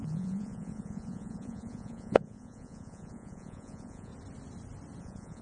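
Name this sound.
air rifle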